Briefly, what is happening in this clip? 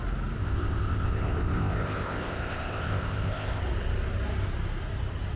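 Busy city street ambience.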